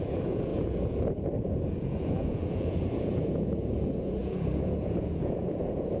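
Steady wind rush over the microphone of a moving Honda Activa 125 scooter, with the scooter's single-cylinder engine and tyre noise running underneath.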